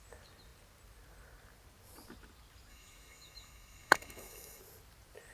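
A single sharp click of a golf club striking a ball, about four seconds in, against quiet outdoor background.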